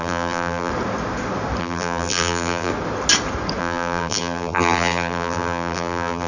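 Eating with the hands from steel dishes: fingers working watered rice in steel bowls, with a few sharp clinks of steel bowls and plates. A louder, longer noisy sound about five seconds in stands out over a steady hiss.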